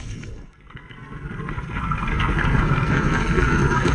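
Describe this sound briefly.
Scuba diver breathing through a regulator, heard underwater.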